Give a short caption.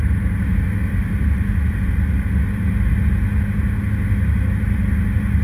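Diamond DA40 light aircraft's engine and propeller droning steadily in cruise-like flight, heard from inside the cockpit, its pitch holding level throughout.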